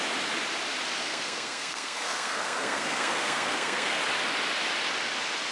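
Sea waves breaking and washing onto a sandy beach: a steady rush of surf.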